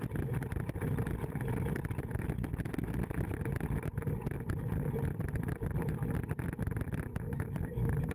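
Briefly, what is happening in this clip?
Steady, loud rumble and rush of a flying fox zip-line ride: the trolley's pulleys rolling along the steel cable, with wind buffeting the trolley-mounted camera's microphone.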